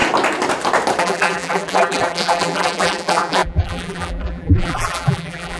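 A small group applauding in a room, with dense, continuous clapping. It breaks off about three and a half seconds in, and a few scattered claps and a single dull thump follow.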